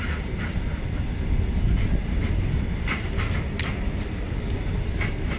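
Loaded freight train of covered boxcar wagons rolling past: a steady low rumble of wheels on rail, with irregular sharp clicks and clanks from the wagons' wheels.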